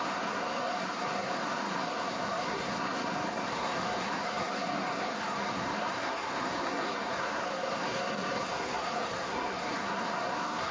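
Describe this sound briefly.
Milling machine running a carbide end mill through a metal block in a steady 2 mm-deep slotting cut, a constant machine whine with the noise of the cutting. The cut is going smoothly.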